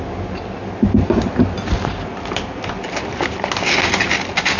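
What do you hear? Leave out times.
Eating sounds.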